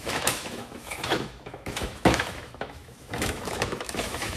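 Plastic takeout containers handled on a table, giving several knocks and clicks, the loudest a little past two seconds in. Near the end a paper bag rustles as a container is pushed into it.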